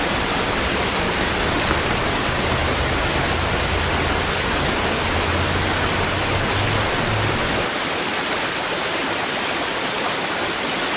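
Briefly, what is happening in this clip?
A creek running in a steady rush of water noise.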